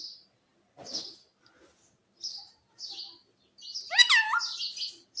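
Rose-ringed parakeet giving short, high chirps every second or so, with two brief scratchy noises near the start. About four seconds in comes one louder squeak that rises in pitch.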